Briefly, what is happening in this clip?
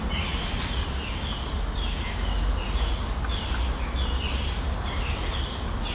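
A cat and a kitten eating wet food from a plastic tub.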